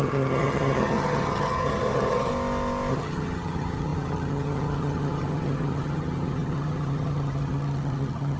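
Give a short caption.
Cammed LS V8 pickup engine accelerating hard through an automatic transmission, heard from inside the cab.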